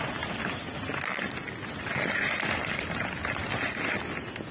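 Dry palm fronds crackling and rustling as they are stepped on and pressed underfoot, in irregular bursts of crunchy crackles.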